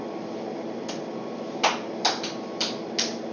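A run of about eight short, sharp clicks and knocks, irregularly spaced and starting about half a second in, the loudest at the very end, over a steady low hum.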